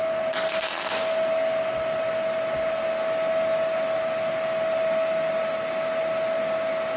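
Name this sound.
welder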